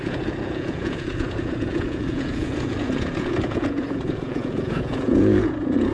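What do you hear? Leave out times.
KTM 200 two-stroke dirt bike engine revving up and down over and over as the throttle is worked, with occasional knocks and rattles.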